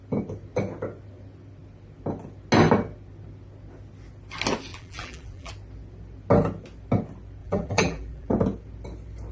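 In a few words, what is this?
spoon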